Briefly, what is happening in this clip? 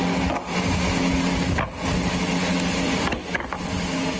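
Loud steady hum of a running electric motor under a rushing air noise, with light clicks and knocks as items are handled on the counter.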